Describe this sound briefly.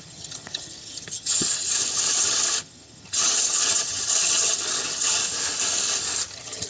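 Aerosol cleaner can spraying in four hissing bursts.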